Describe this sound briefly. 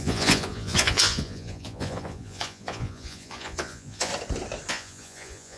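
Irregular series of sharp clicks and taps.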